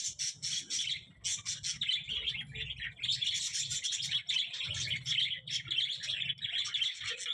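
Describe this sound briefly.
A flock of budgerigars chattering and warbling, a dense, continuous twittering with only a few brief pauses.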